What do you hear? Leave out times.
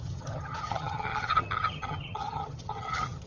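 Chickens clucking.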